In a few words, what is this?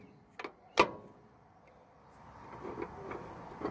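knocks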